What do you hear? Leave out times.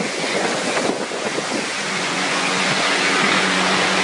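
Rescue helicopter hovering overhead for a cable hoist, its rotor and engine running steadily with a constant low hum over a dense rushing noise.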